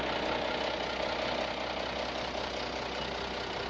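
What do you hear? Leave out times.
A 1984 M923 5-ton military cargo truck's Cummins six-cylinder diesel idling steadily with a diesel clatter.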